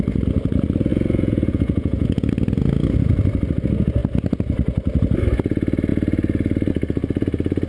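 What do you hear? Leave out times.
Off-road motorcycle engine running continuously as the bike is ridden, heard close up from the rider's own machine.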